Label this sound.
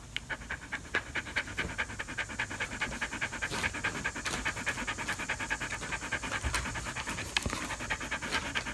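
dog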